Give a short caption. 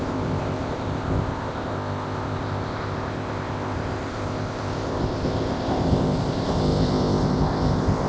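Ocean surf breaking and washing on the beach, mixed with wind rushing over the microphone.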